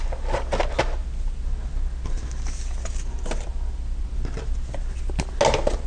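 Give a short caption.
Light taps and rustles of cardboard and paper as a board game's box insert and rulebook are handled.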